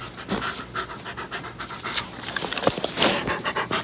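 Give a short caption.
A dog panting right up close to the microphone, a quick, uneven run of breaths with a few small clicks.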